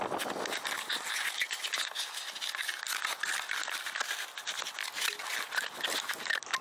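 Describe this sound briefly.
Close handling noise on an action camera: fabric rubbing and scraping over the housing, with a quick, uneven run of clicks and rattles.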